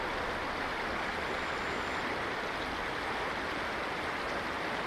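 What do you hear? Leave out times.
River water flowing steadily, a constant even wash of moving water.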